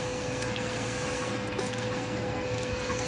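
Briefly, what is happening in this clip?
Wet fishing net being hauled hand over hand into a small boat, water trickling and dripping off the mesh, over a steady hum.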